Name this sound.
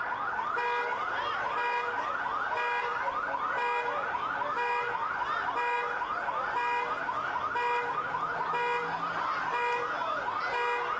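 siren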